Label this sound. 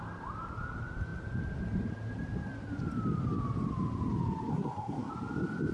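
siren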